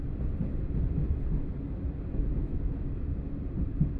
from Shulin Station to Banqiao Station, Zoom H4n+ Soundman OKM II
New Taipei City, Taiwan, 11 September 2013